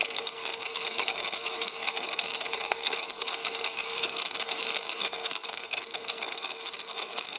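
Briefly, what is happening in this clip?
Shielded metal arc (stick) welding with a 7018 electrode on steel, laying a fillet weld: the arc makes a steady, dense crackle.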